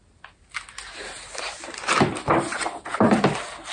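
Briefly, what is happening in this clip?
Rustling and scraping of a picture book and a cardboard picture card being handled.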